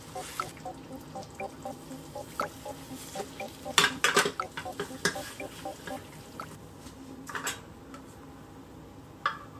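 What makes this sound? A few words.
frying pan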